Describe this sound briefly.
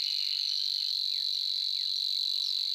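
Savi's warbler reeling: a long, fast, even buzzing trill on one steady high pitch.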